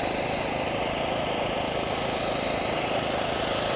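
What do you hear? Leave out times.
PZL W-3 Sokół helicopter's engines and rotor making a steady drone overhead, its tone sweeping slowly as it moves across the sky.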